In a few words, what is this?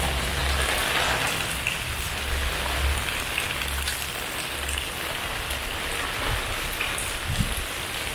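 rain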